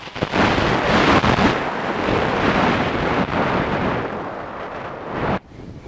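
Wind rushing and buffeting over the microphone of a camera mounted on a flying RC plane, a loud rough rumble that drops away briefly about half a second in and again shortly before the end.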